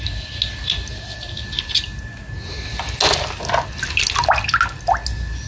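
Water dripping and splashing into a basin of soaking freshwater snails as wet hands pick them out, with small clicks of the shells being handled and snipped. The splashing and drops are loudest a little past halfway.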